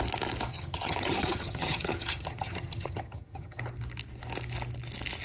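Thin clear plastic shrink-wrap being torn and peeled off a small cardboard box by hand, crinkling in quick, irregular crackles.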